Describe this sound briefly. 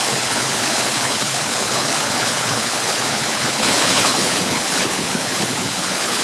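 Seljalandsfoss, a 60-metre waterfall, heard from behind its falling curtain of water: a steady, loud rush of water.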